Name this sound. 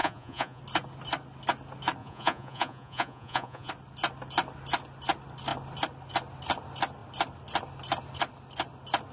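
ticking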